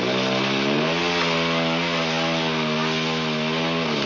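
Two-stroke chainsaw running as it cuts into a teak trunk. Its engine pitch starts low, climbs about a second in and holds steady, then sags briefly near the end as the saw bites under load.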